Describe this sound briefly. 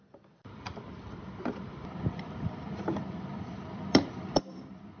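Handheld rotary tool with a small abrasive disc grinding rust off a steel hacksaw frame: a high, wavering motor whine with grinding hiss in several short passes.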